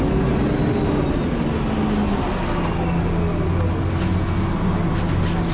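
MAN A22 single-deck bus with a Wright Meridian body, heard from inside the saloon: its engine and the loud cooling-fan whine known as 'hoovering' give a steady drone. One tone falls in pitch over the first two seconds or so, then the drone holds level.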